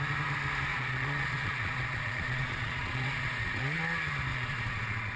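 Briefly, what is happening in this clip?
Polaris snowmobile engine running under way.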